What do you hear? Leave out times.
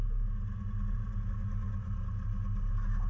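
Snowmobile engines idling steadily.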